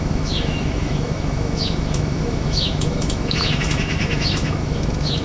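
Birds chirping in the background: short, high, falling notes about once a second over a steady low hum, with a few light clicks.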